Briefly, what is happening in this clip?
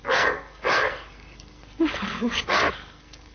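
A German Shepherd dog barking.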